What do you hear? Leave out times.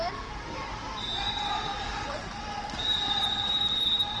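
Crowd chatter from many voices in a large echoing gym.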